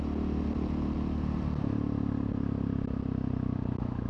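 Husqvarna 701 supermoto's single-cylinder engine running under way, recorded on the bike with wind noise. The engine note steps up to a higher pitch about two seconds in.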